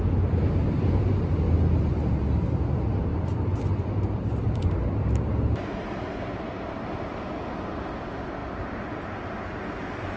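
Strong offshore wind buffeting the microphone, a heavy low rumble that cuts off suddenly about six seconds in. After that a quieter, steady rushing noise of wind and surf.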